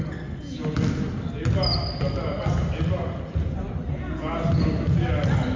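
A basketball bouncing on a hardwood gym floor, several irregular thuds, with voices of players and spectators echoing in the gym.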